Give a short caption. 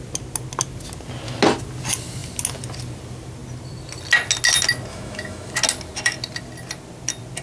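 Small metallic clicks and ticks of hands and a wrench working a pushrod adjuster on a shovelhead engine.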